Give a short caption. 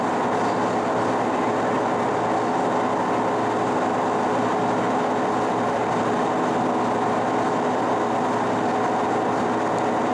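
1955 King 100-inch vertical turret lathe running under power, its drive and gearing giving a steady, even whine of several tones over a mechanical hum as the right-hand railhead is run along the rail at rapid traverse.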